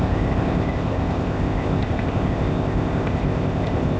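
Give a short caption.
Steady, loud rush of wind over the microphone of an Ola S1 Pro electric scooter riding at about 116 km/h, with a faint steady whine above it.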